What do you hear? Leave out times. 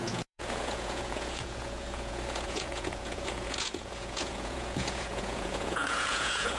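Light clicks of plastic poker chips and rustles of playing cards being handled at a table, over a low steady hum.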